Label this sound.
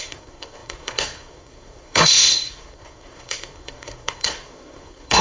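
air rifle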